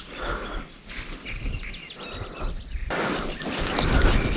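Rustling handling noises as a freshly caught pike is held by gloved hands, its spinner lure taken from its mouth, and it is laid in the grass. The rustling grows louder about three seconds in.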